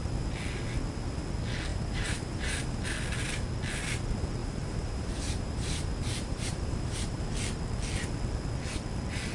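RazoRock German 37 slant safety razor scraping through lather and stubble on the neck: a quick run of short, faint strokes, a dozen or more, with brief pauses between them.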